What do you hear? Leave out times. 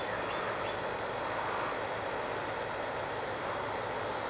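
Steady high-pitched shrilling of an insect chorus in the trees over a constant background hiss, starting after a few bumps from the camera being moved.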